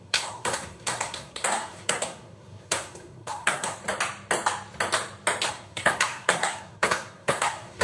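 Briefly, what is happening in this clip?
Table tennis rally.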